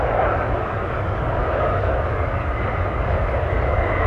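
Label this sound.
jet engine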